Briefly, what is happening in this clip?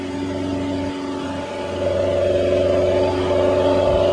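Honda Scoopy scooter running as it is ridden, a steady engine-and-drive whine with a low rumble underneath.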